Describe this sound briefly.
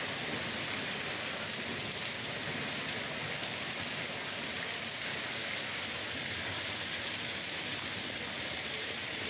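Heavy hailstorm: hail and rain pelting down steadily as a dense, even hiss.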